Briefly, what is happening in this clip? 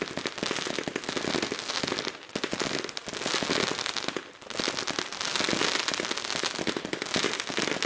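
Fireworks going off in rapid succession: a dense run of bangs and crackles, with a few short lulls.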